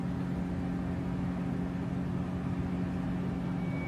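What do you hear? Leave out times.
A steady low machine hum.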